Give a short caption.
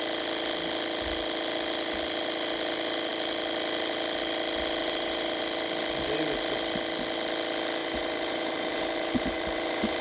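Rhombic-drive Stirling cryocooler, driven by its built-in 110-volt, 400-hertz electric motor, running steadily: a constant whine made of several steady tones. It is working as a heat pump, chilling its cold finger to frost.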